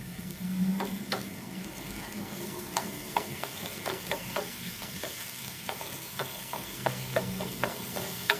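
Grated tomato, onion and green chilli sizzling softly in oil in a non-stick frying pan. A wooden spatula stirs and scrapes through the mixture, tapping the pan with many light clicks.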